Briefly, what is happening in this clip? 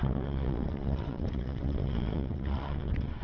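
Bergamont Big Air 6.1 downhill mountain bike ridden fast down a trail: wind buffeting on the GoPro's microphone over a constant tyre rumble, with frequent knocks and clatter as the bike hits bumps.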